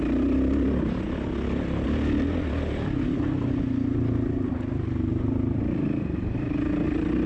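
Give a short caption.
Enduro motorcycle engine running as the bike is ridden slowly round a dirt motocross track.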